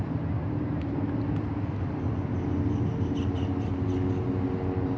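A steady low outdoor rumble, with faint distant shouts from about two seconds in.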